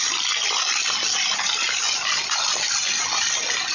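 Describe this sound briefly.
Water gushing and spraying from a burst pipe at an irrigation pump, a steady hiss of high-pressure spray.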